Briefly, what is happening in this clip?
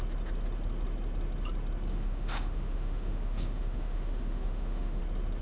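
Semi truck's diesel engine idling, a steady low rumble heard from inside the cab, with a few small clicks and knocks now and then.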